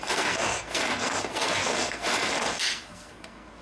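Pull-cord manual food chopper being yanked repeatedly, its blades spinning through quartered onion with a noisy stroke on each pull, about two or three pulls a second. The pulling stops about three seconds in.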